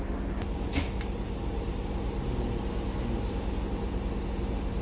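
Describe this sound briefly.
Class 144 Pacer diesel railcar's underfloor engine heard from inside the carriage: a steady hum.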